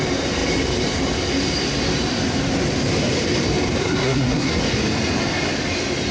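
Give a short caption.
Container freight train rolling past: a steady rumble of wagons running on the rails.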